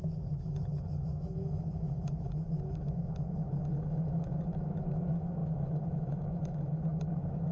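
Steady low rumble and hum of a small vehicle rolling along a paved lane, with scattered light clicks.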